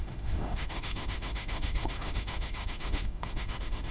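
Sanding stick rubbed quickly back and forth over a small plastic model boat hull, cleaning up sprue gates and mould seams: a fast, even run of scratchy strokes, several a second, with a short break about three seconds in. A sharp click right at the start.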